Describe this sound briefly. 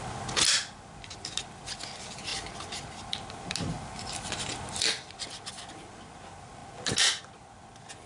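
Cold Steel Talwar XL folding knife's blade being snapped open and shut: three loud, sharp clicks as the blade swings and locks, with fainter clicks of the lock and pivot between them.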